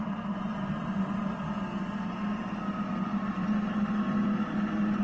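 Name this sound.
crowd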